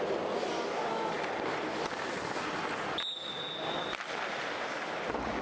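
Ice hockey goalie's skates and leg pads scraping and sliding across the ice, a steady rough hiss. A steady high tone lasting about a second sounds near the middle.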